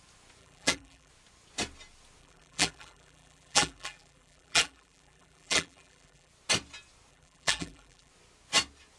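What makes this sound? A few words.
digging tool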